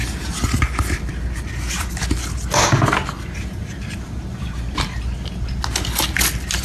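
Hands handling a plastic packaging insert and a small plastic USB hub: light scraping and rustling, one sharp knock about two and a half seconds in, and a quick run of sharp clicks near the end.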